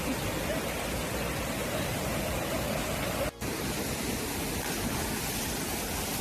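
Rushing water of a mountain stream cascading over granite rocks: a steady, loud rush that breaks off for an instant a little over three seconds in.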